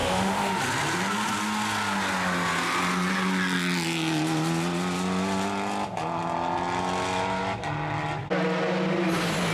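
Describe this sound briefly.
Rally cars at speed on tarmac, one after another, engines revving hard. The pitch climbs and drops again and again through gearshifts, with some tyre squeal.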